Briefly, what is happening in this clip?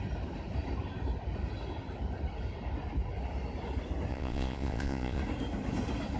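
CSX freight train of tank cars, boxcars and covered hoppers rolling past: a steady rumble of steel wheels on rail, with the clickety-clack of wheel sets over rail joints and a faint, wavering high squeal.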